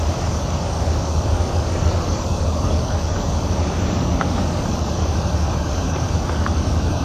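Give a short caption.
Steady high, even chirring of insects in the brush.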